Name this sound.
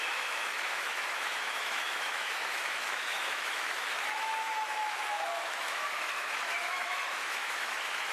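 audience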